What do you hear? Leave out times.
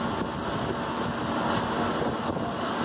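Steady industrial machinery noise: an even rumble and hiss with faint steady hums running through it.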